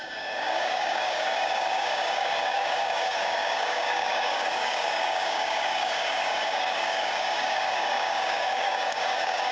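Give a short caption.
Small bench lathe started up: two sharp clicks.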